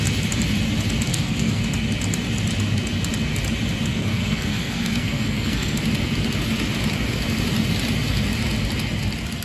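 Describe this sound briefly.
N-gauge model train running on the layout: a steady rolling hiss of wheels on rail with a low motor hum.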